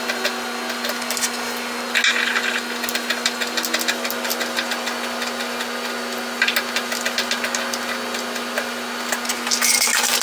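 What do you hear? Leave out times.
Scattered light clicks and taps of hand work: a screwdriver, screws and wooden grip blanks being handled and set down on a plastic jig. A faint steady hum runs underneath.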